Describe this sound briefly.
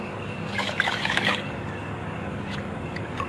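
Liquid moving in a rice cooker's inner pot of rice, water and chicken.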